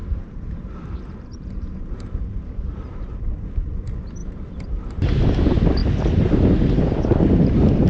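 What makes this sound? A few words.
wind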